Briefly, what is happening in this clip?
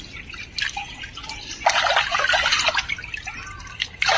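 Stream water splashing and dripping as a hand net is lifted and moved through it: scattered short splashes.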